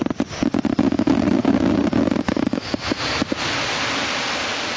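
Fireworks finale: a rapid barrage of sharp bangs and crackling shell bursts for about three and a half seconds. The bangs then stop and a steady wash of crowd applause takes over, fading slowly.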